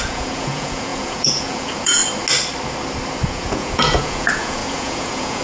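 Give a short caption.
Metal spoon and fork clinking against a ceramic plate and bowl while eating, about six sharp clinks at irregular intervals.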